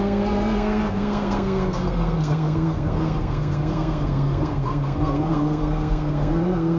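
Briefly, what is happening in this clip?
Race-prepared Suzuki G13B 1.3-litre four-cylinder with individual throttle bodies and a 4-1 exhaust manifold, running hard under load, heard from inside the stripped cabin. The revs climb and drop again several times as the car is driven.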